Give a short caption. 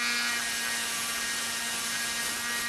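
Bench grinder motor running with a steady hum while a steel hedge shear blade is pressed against the spinning wheel, giving a grinding noise that swells and drops as the blade is worked back and forth in repeated passes.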